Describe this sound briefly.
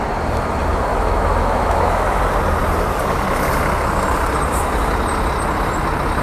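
Intercity coach's diesel engine running as the bus drives slowly past at close range and pulls away.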